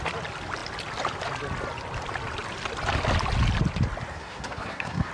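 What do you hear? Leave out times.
Hybrid magur catfish crowding at the pond's edge, splashing and churning the water surface as they feed, with many small splashes throughout.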